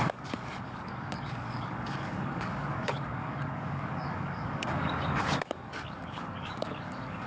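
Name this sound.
softball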